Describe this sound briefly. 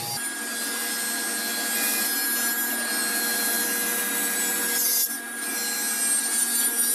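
Table saw cutting spalted maple boards: the blade's steady whine under a rough cutting noise as the wood is fed through. Several separate cuts follow one another.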